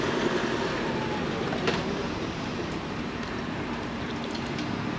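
Car towing a caravan, moving slowly: a steady running and rolling noise, with a single sharp knock about two seconds in.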